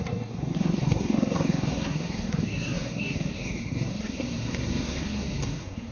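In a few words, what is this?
vehicle engine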